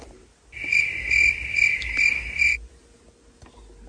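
Loud cricket chirping: a high, pulsing trill of about three chirps a second that starts just under a second in and stops after about two seconds.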